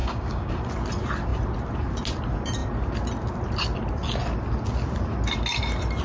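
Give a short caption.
Close-up eating sounds: chewing and biting, with a few sharp crunches from crisp fried crackers eaten with beef salad.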